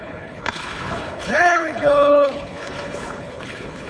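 A single sharp crack of a hockey stick striking a puck on a shot, about two-thirds of a second in. About a second later comes a loud two-part shout.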